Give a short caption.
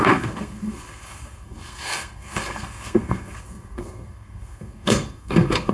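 Hard plastic cowl panel being handled and pressed into place under the windshield, with scattered knocks, clicks and scraping of plastic.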